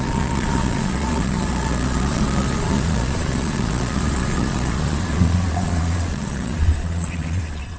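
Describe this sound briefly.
Argo all-terrain vehicle's engine running steadily under load as it climbs a snowy hill, with a thin steady whine above the engine note. A short dip.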